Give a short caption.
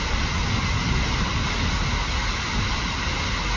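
Large tiered park fountain splashing, its falling water making a steady rushing hiss, with a low uneven rumble underneath.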